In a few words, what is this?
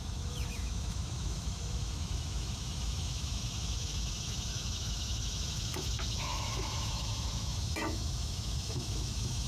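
insects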